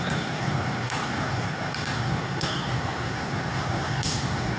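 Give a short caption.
Acer Aspire laptop keyboard keys clicking under typing fingers: a few scattered presses.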